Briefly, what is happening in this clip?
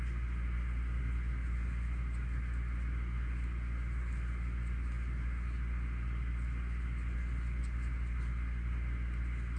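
Steady low hum and hiss of room tone, with faint, scattered soft ticks from hands working a crochet hook through cotton yarn.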